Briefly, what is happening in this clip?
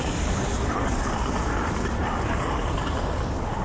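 Downtown street traffic: motor vehicles running and passing, a steady low rumble of city noise.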